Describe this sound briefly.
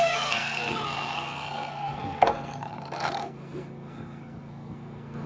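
Angle grinder spinning up and grinding the edges of a plasma-cut steel weld plate to clean them up.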